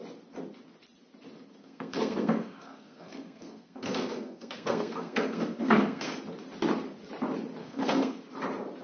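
Crinkling and rustling of shiny plastic wrapping being pulled off doll boxes, in a run of sharp crackles. A young child's voice is heard near the end.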